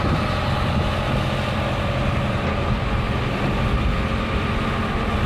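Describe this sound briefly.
Case crawler dozer's diesel engine running as the machine drives on its steel tracks, with a steady clatter from the tracks.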